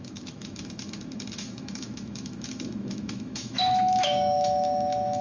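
Two-note ding-dong doorbell chime about three and a half seconds in: a higher tone, then a lower one, ringing on and slowly fading over faint room tone.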